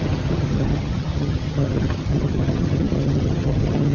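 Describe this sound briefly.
Thunderstorm.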